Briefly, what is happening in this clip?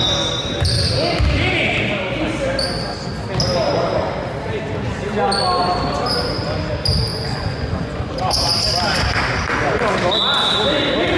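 Basketball game on a hardwood gym floor.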